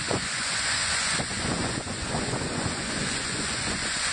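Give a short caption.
Waterfall pouring into a pool: a steady rush of falling water, unbroken throughout.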